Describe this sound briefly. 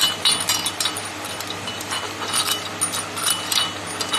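Light metallic clinks and taps as a steel bolt, nut and sprocket are fitted into an aluminium motorcycle cylinder head to make a home-made camshaft-bearing puller. The clinks come in irregular clusters, several with a short ring.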